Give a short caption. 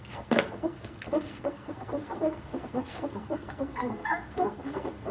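A litter of two-week-old Vizsla puppies squeaking and whimpering, with many short, overlapping cries.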